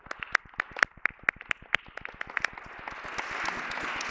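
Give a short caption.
Applause from a small group.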